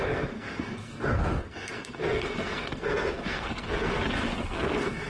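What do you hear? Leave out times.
Mountain bike running down a rough, rocky trail.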